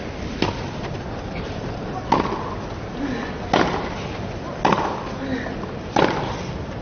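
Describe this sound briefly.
Tennis racquets striking the ball back and forth in a baseline rally.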